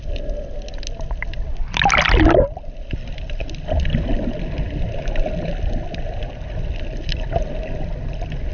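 Underwater sound heard by a submerged camera: muffled water movement with faint scattered clicks, and one loud rushing burst of water about one and a half seconds in that lasts under a second.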